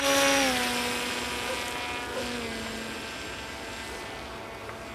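Zagi flying wing's electric motor and propeller whining as the plane flies away, the pitch dropping in two steps and the sound fading with distance. A sharp click just after the start.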